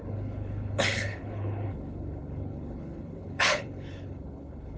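A person's sharp, forceful exhalations during ab crunches, one about a second in and another a little past the middle, over a steady low hum that stops about two seconds in.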